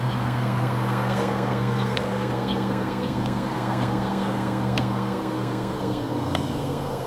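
A steady engine hum that drops in pitch and fades away about six seconds in. Short high chirps sound over it now and then.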